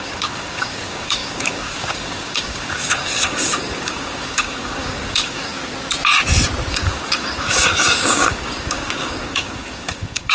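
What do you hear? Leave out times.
A person eating grilled fish with the fingers, heard close up.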